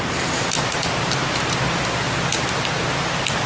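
Curta pocket mechanical calculator being handled: faint, small sharp clicks, irregular and about ten in all, as its setting sliders are moved through their notches.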